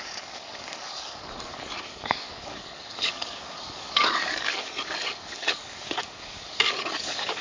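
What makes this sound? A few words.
ladle stirring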